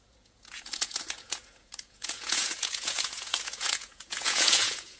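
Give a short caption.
Clear plastic strip-packs of diamond-painting resin drills crinkling as they are handled and turned, in several bursts with short pauses between them, with a few sharp clicks.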